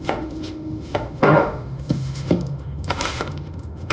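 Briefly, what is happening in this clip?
Knocks, taps and rustles of objects being handled and set down on a paper-covered worktable.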